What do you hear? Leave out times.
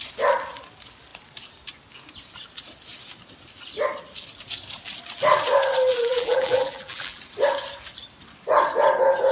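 Seven-week-old Phu Quoc Ridgeback puppies barking and yipping in short, scattered bursts while they play.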